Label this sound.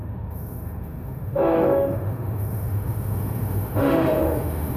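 train horn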